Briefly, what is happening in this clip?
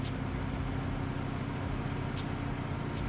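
A car engine idling steadily, a low even hum, with a few faint clicks over it.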